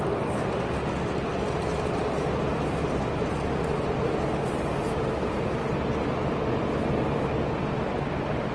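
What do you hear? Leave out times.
Rhaetian Railway Capricorn electric multiple-unit train running steadily at low speed, a continuous noise of wheels on rails and traction equipment.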